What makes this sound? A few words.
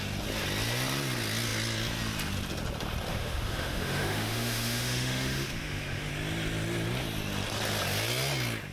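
quad bike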